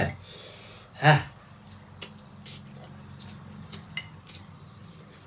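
Small clicks and taps of eating at a laden table: dishes, glasses and crisp pani puri shells being handled, over a low steady hum. Two short vocal sounds come near the start.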